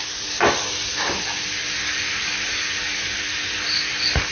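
Cricket chirping in short high-pitched pulses, about two a second. A plastic spatula clicks against the frying pan at the start and again about half a second in, and there is a soft thump near the end.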